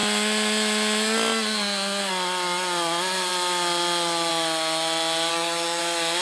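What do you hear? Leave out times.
Husqvarna 365 X-Torq two-stroke chainsaw running flat out as it cuts through a thick stem of well-seasoned sycamore. Its pitch sags briefly a few times as the chain bogs under load.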